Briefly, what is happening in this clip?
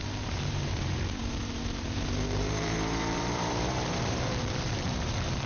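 Onboard sound of a KTM 990 Super Duke's V-twin engine under heavy wind rush.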